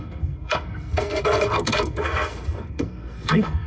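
Flexible magnetic pickup tool tapping and scraping on a car's sheet-metal floor as it collects metal drill swarf: a handful of sharp, scattered clicks with light rubbing between them.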